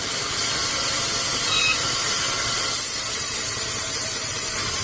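Large vertical sawmill band saw running steadily, giving a constant mechanical hiss with a faint high whine.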